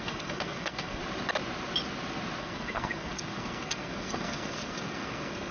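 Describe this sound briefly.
Sliced beef and onions sizzling in a frying pan, with the metal tongs clicking and scraping against the pan as the meat is turned.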